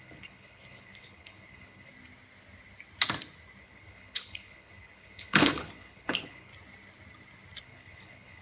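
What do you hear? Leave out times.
Boiled green mussel shells clicking and clacking as they are handled and pried open by hand, with scattered sharp clicks.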